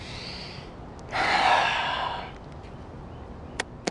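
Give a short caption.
A man sniffs in through his nose.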